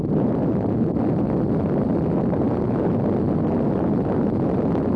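Loud, steady wind noise buffeting the microphone.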